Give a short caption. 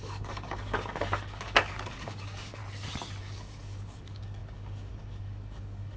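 Thin paper rustling and crinkling as it is bent and folded by hand along scored lines, in scattered small rustles and ticks.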